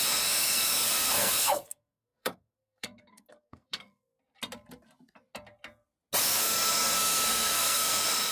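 Clarke power ratchet spinning a rear brake caliper bolt in two bursts of about three seconds each, a steady whine over a hiss. Between the bursts come light clicks and taps of the socket and tool.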